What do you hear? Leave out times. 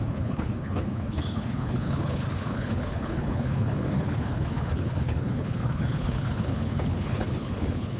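Steady low engine rumble of motor vehicles running close by in street traffic, with occasional faint knocks of a cleaver chopping on a wooden block.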